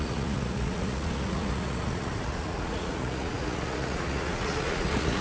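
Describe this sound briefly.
Steady engine and road noise of a moving vehicle, heard from on board.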